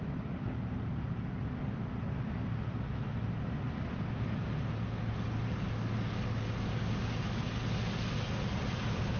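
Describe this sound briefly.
Combine harvester running steadily while shelling corn.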